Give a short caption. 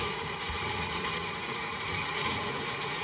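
Hand-cranked clockwork sculpture: a few light clicks as the crank is wound.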